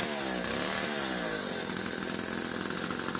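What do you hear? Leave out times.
1957 Jobu Viking chainsaw's single-cylinder two-stroke engine running steadily, with several short throttle revs that rise and fall in pitch.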